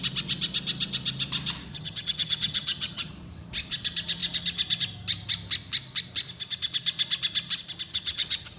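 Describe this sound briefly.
A little spiderhunter singing.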